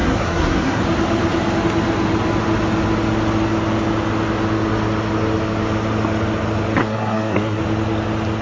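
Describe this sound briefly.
Komatsu GD675 motor grader's diesel engine running steadily under load while its blade pushes snow.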